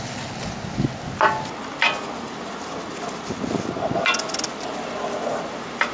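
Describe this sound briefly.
Freshly pulled radishes dropped one by one into a galvanized metal tub: four sharp knocks, each with a brief metallic ring, with faint rustling of the radish leaves between them.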